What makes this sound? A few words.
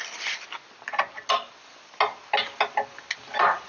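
spanner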